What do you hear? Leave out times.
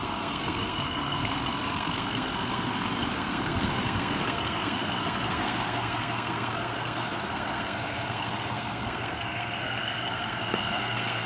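The 6.0-litre VT365 turbo-diesel V8 of a 2008 International MXT idling steadily.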